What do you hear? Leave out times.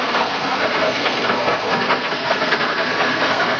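Steam traction engine working: a loud, steady hiss of steam with mechanical clatter.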